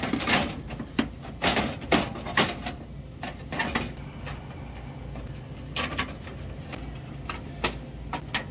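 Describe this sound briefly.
Metal clicks and knocks as an evaporator fan motor and its metal fan blade are handled and fitted into the fan shroud of a refrigerated case.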